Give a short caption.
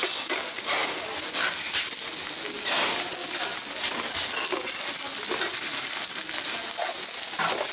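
Food frying in oil with a steady sizzle, broken by occasional sharp clicks and knocks of kitchen utensils.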